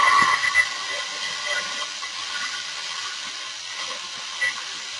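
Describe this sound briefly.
Dremel rotary tool with a carbide bit running and grinding locating notches into the edge of an Ultracal gypsum-cement mold.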